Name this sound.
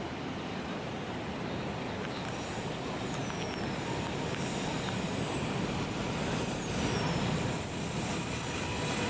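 freight train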